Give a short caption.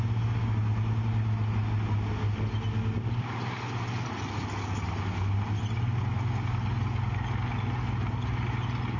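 Diesel engines of Komatsu crawler bulldozers working under load, a steady low drone that changes pitch and strength several times as the machines push soil.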